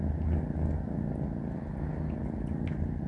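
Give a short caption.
Kitten purring close by, a steady low rumble.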